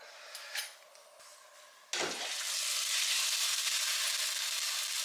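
A salmon fillet, not thawed first, frying in rapeseed oil in a pan. A loud, steady sizzle starts abruptly about two seconds in, after a quiet start.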